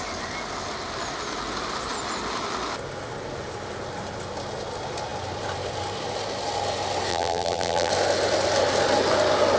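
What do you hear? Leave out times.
Gauge 1 model goods train running along garden track.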